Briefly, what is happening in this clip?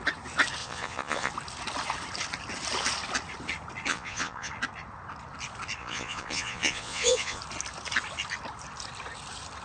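A flock of mallards quacking, many calls overlapping without pause, with water splashing as ducks rush and chase across the pond.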